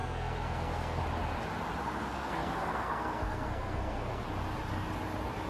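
Steady road traffic: cars passing on a wet multi-lane city street, tyre hiss and engine noise.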